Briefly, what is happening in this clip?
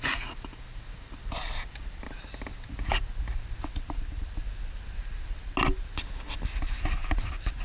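A pack of dogs moving about on a forest trail: scratchy scuffing and rustling of paws on dirt and litter.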